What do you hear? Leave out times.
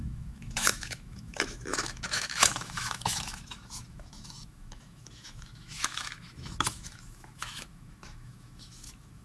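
Unboxing noises: a cardboard box and bubble wrap being handled, with irregular crinkling, rustling and light taps as the packaging is opened and the parts are pulled out. A faint steady low hum runs underneath.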